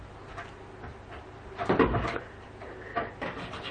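A cat's claws scrabbling and knocking on a wooden glazed door as it climbs. A cluster of scratchy knocks comes about two seconds in, and a run of lighter ticks follows a little after three seconds.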